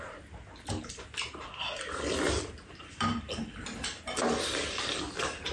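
Two people eating fried rice: chewing, with spoons and chopsticks clicking now and then against ceramic bowls and a metal pot.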